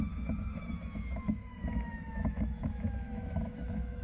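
Fire truck siren wailing, its pitch falling slowly, heard from the tiller cab of a moving tractor-drawn aerial ladder truck over the low rumble of the truck and road and scattered rattles.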